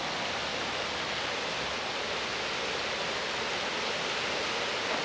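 Shallow, rocky river rushing steadily over rocks and boulders. The sound cuts out for an instant near the end.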